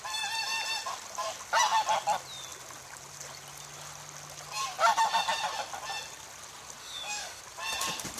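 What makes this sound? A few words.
goose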